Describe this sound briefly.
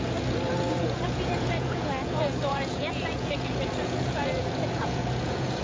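Antique farm tractor engine pulling steadily under load as it drags a weight-transfer sled slowly down the track.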